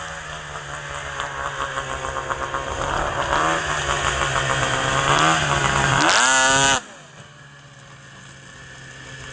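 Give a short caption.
Two-stroke 800 engine of a Ski-Doo Sno Pro race snowmobile running and revving in rising sweeps, growing louder.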